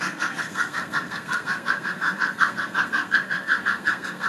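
S scale narrow gauge (Sn3) model steam train running, heard as a faint, steady, rapid pulsing of about six beats a second.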